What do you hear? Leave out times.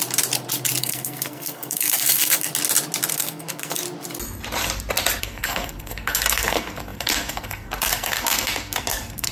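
Small clear plastic bags crinkling and rustling as hands handle and open them, with a dense, irregular run of small clicks and taps.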